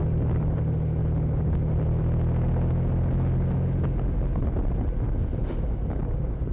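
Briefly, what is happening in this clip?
Motorcycle riding at highway speed: the engine runs steadily under wind noise, its note changing a few times as the bike slows.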